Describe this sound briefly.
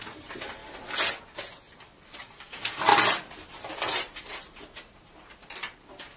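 Book pages being ripped out and torn in half by hand.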